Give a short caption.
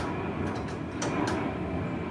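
Scattered light clicks and taps at irregular intervals from hands and tools working at a wheel's disc brake during brake bleeding.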